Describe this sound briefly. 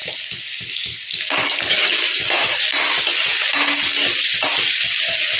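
Chopped red onions sizzling in hot oil in a kadai, a steady frying hiss. In the later part a spatula stirs them through the pan, adding clatter.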